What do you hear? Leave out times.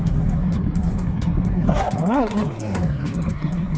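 Motorcycle engine running steadily.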